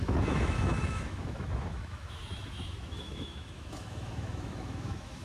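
Road traffic passing close by, cars and motor scooters, with a loud low rumble in the first couple of seconds. A short horn toot sounds about halfway through.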